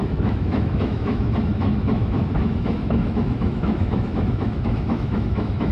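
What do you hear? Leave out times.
Steam locomotive pulling away and gathering speed.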